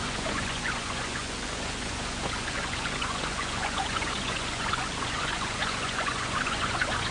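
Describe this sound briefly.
River water running, a soft steady trickling and bubbling with fine crackle, over a faint steady hum.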